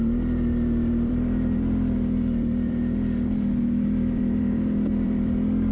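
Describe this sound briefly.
CFMoto ATV engine running at a steady pace under way, holding one even pitch.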